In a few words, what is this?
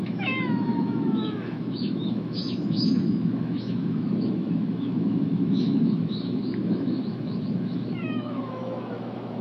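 cat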